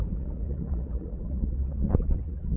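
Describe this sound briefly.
Muffled underwater sloshing and handling noise, heard through a camera held submerged in a shallow reed channel, with a few sharp knocks.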